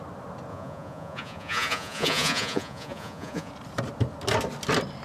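Microwave oven door being handled and pulled open by hand: a stretch of rustling and scraping about one and a half seconds in, then several sharp clicks and knocks from the door and latch near the end.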